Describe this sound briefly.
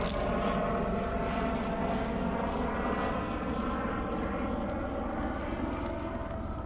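Propeller airplane engine passing by.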